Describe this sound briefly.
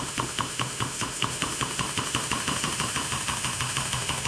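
Twin-cylinder steam engine running faintly.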